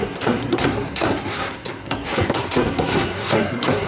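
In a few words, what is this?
tamping rod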